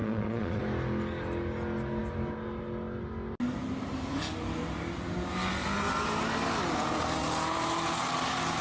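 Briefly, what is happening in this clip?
Pairs of street cars roll racing side by side down a drag strip, their engines loud at full throttle as they pull hard and sweep past. The pitch climbs and drops with each gear change. Three separate runs are heard, each ending abruptly.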